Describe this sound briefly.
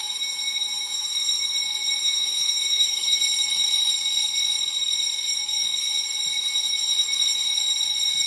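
Fire alarm bell ringing loudly and continuously, set off by a smoke detector during an alarm test.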